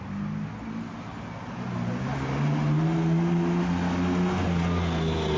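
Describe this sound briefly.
BMW M3 F80's twin-turbo straight-six accelerating hard, its pitch rising and held high.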